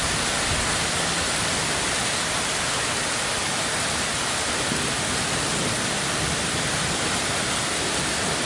Extremely heavy rain with distant thunder. Recorded from my window at home with H2N. No editing.